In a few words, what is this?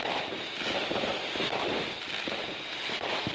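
fountain firework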